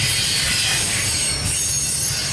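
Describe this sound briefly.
Intermodal freight train of trailers on flatcars rolling past, a steady rumble of steel wheels on rail with high-pitched wheel squeal coming and going in repeated stretches.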